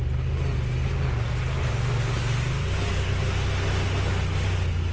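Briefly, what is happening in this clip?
Side-by-side UTV engine running steadily under way, a low drone that shifts slightly in pitch.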